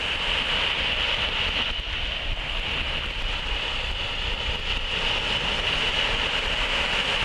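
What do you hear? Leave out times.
Small waves breaking and washing up onto a sandy beach: a steady rushing surf with a low rumble underneath.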